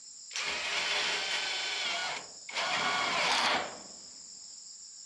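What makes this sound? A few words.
power tool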